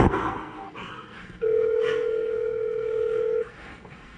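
A phone's ringback tone on speaker: one steady ring lasting about two seconds, starting about one and a half seconds in, the sign that the outgoing call is ringing at the other end. A sharp bump as the phone is handled comes right at the start.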